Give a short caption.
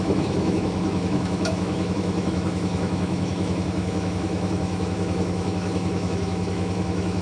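Miele Novotronic W715 front-loading washing machine during a rinse, its drum at rest: a steady low hum with a fine, even pulsing, and water sounds from inside the machine.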